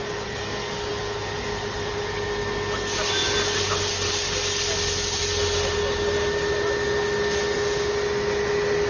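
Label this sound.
fire hose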